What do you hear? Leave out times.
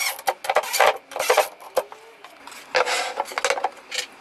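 A series of short rubbing and scraping sounds.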